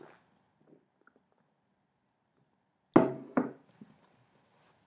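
A short sip from a ceramic mug, then the mug set down on a table about three seconds in: two knocks about half a second apart, the first the louder.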